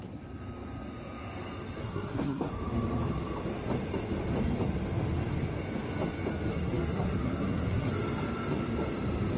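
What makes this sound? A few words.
electric train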